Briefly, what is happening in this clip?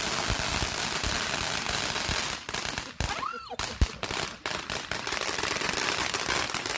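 Ground fountain firework spraying sparks.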